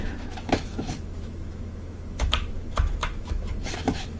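Scattered clicks of a computer keyboard and mouse being worked, a few taps a second at uneven spacing, over a faint steady low hum.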